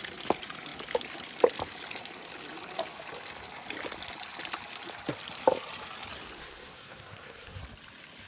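Water trickling down a stone wall onto slate paving, with single drops splashing now and then. The trickle fades about seven seconds in.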